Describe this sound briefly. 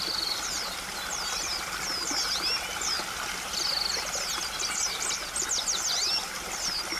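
Running water of a stream flowing steadily.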